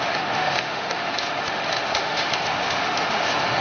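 Steady whir of the Elmo 35-FT(A) sound filmstrip projector's cooling fan, with faint scattered ticks as the 35mm filmstrip is slid out of its slot by hand.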